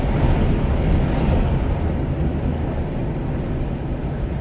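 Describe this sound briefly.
Steady road and engine noise of a car driving on a city street, heard from inside the car.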